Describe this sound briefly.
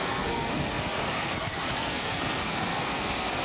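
Surf breaking on a beach: a steady, unbroken rush of wave noise, with wind blowing on the microphone.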